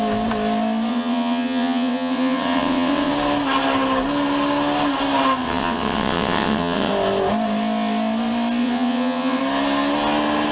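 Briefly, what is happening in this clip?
Rally car's engine heard from inside the stripped cockpit, pulling hard with its revs climbing and dropping through gear changes.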